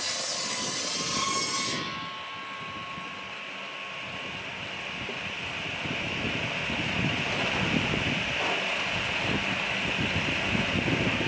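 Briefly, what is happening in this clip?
Electric Maxkapen firewood saw starting up and running with a steady whine.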